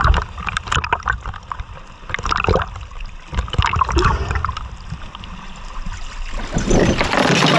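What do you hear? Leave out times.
Water sloshing and gurgling around a camera held at the waterline beside a boat's stern, with irregular knocks and splashes.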